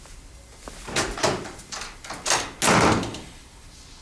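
A few light knocks and thuds, then a door shutting with a loud bang about three seconds in.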